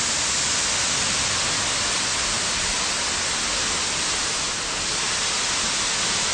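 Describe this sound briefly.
Steady rushing of a tall waterfall plunging down a rock face, an even wash of water noise.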